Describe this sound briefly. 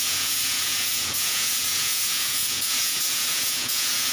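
Compressed-air paint spray gun hissing steadily as it sprays paint, with a few momentary breaks where the spray stops.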